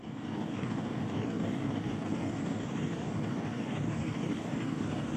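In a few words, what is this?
aircraft engine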